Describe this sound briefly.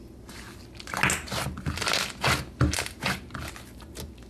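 Soft DIY clay slime being poked, folded and squeezed by hand, giving a string of sharp pops and crackles as air pockets burst.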